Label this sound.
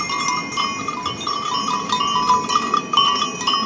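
goat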